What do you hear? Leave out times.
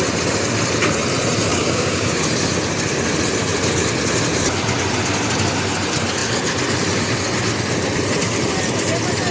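Rice harvesting machine's engine running steadily, with no change in level.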